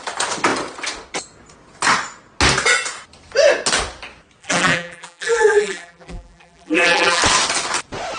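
Plastic Easter eggs thunking and clattering onto a hardwood floor and against the walls in a string of short knocks, with a long loud strained yell from a man about six and a half seconds in.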